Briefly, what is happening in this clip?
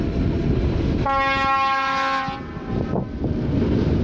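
Class 113 electric locomotive with its passenger coaches running past.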